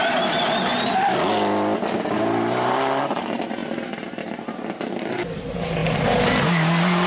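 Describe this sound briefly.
Rally cars driven hard on a tarmac stage, among them a Subaru Impreza WRX STI: engine notes climbing in steps through the gears and falling away on lifting off, in several short takes that cut abruptly one to the next.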